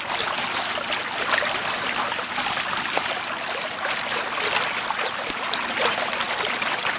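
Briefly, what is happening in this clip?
Steady trickling rush of water along a boat's hull as the boat moves through the water.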